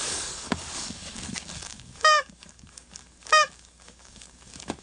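Pet cat giving two short, high meows a little over a second apart, after a rustling noise at the start.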